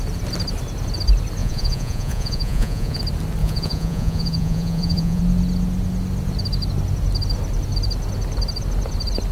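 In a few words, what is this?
cricket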